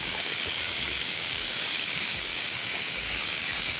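Electric hammer drill in hammer mode boring into a concrete wall, running loud and steady.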